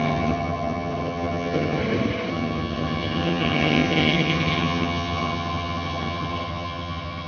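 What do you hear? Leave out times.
Bombardier Talent 2 (class 442) electric multiple unit running through a station without stopping.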